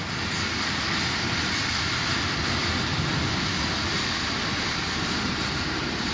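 Steady mechanical running noise that grows a little louder about half a second in.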